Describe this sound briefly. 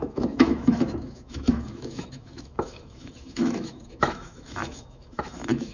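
Hand pipe cutter working through 25 mm multilayer (MLCP) plastic-aluminium pipe: many sharp clicks from the cutter's handle and blade, with a rubbing sound as it bites.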